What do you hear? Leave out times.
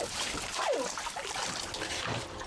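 Water splashing and short knocks in a small open fishing skiff as Humboldt squid are hauled aboard by hand line.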